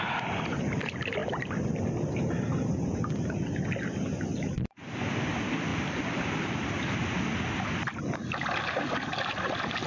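Fast floodwater rushing and splashing around people wading chest-deep, a loud continuous churning with a heavy low rumble; it breaks off for an instant about four and a half seconds in.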